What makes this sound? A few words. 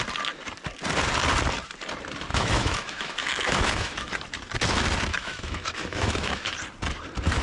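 footsteps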